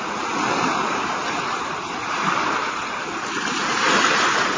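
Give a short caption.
Gentle ocean waves breaking and washing up the shore.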